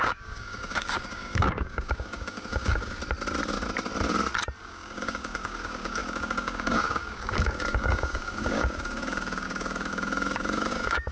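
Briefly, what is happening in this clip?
Kawasaki KDX220's two-stroke single-cylinder dirt bike engine, heard from the bike itself, its pitch rising and falling as the throttle is worked along a rough trail. The bike's chassis rattles and knocks over the bumps.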